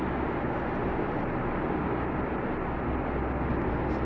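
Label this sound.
background noise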